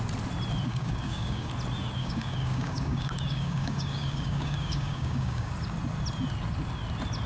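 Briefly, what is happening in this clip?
A ridden horse's hoofbeats on grass turf, an uneven run of soft knocks.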